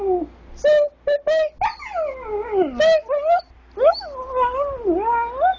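Jack Russell terrier howling ('singing') in long, wavering notes that slide up and down in pitch, broken up by short high notes.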